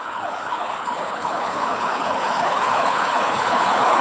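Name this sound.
siren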